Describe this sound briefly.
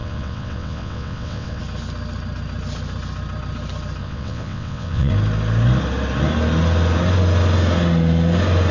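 Engine of a rice combine harvester running at a steady low idle.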